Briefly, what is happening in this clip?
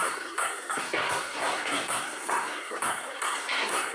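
Table tennis rally.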